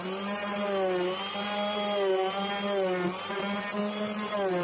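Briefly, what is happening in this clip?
Handheld electric carving tool cutting a decorative pattern into a wooden panel.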